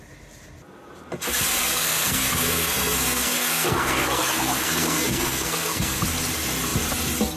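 Bathroom sink's single-lever mixer tap running into the basin: a steady splashing hiss that starts about a second in, with a short break about three and a half seconds in, and stops just before the end.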